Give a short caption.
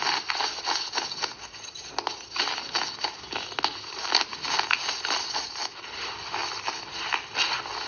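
Pressed baking soda lumps crushed and rubbed between the fingers and against a hard surface: a dense, irregular run of small crunches, crackles and gritty scrapes.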